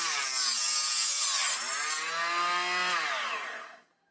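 Small electric mini chop saw cutting through a brass rifle cartridge case. Its motor whine sags in pitch under the cut with a high hiss of blade on metal, picks up speed again, then drops away as the saw is switched off and coasts to a stop about four seconds in.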